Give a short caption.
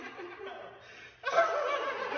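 Men laughing hard.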